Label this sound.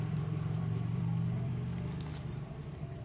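foil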